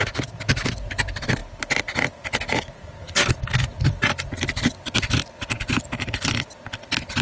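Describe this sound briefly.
Irregular small clicks, taps and scrapes of hands and a small tool working on an opened Xiaomi Redmi Note 10S smartphone.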